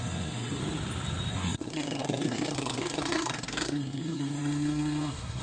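Motorcycle engine running with a steady hum as the bike moves through floodwater, over a dense rush of splashing water; the sound breaks off briefly about one and a half seconds in.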